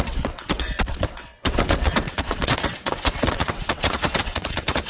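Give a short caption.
Rapid gunfire, with many shots, some single and some overlapping.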